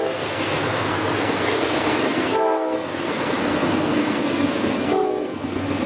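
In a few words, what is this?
freight train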